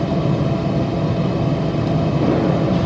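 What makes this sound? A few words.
machine hum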